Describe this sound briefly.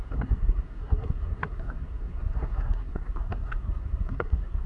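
Gusty wind rumbling on the microphone over small waves lapping against a bass boat's hull, with irregular light ticks and slaps.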